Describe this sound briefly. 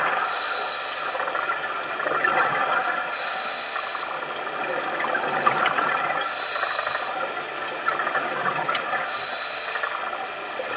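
Scuba diver breathing through a regulator underwater.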